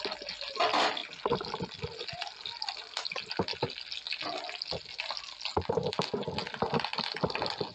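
Dried red chillies and green chillies sizzling in sesame oil in a metal kadai, being lightly fried for a masala. A spoon scrapes and knocks irregularly against the pan as they are stirred.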